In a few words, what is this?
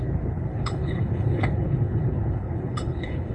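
dog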